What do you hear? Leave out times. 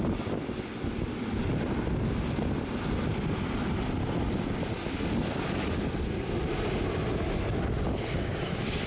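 Boeing 777 freighter's GE90 turbofan engines running with a loud, steady rush.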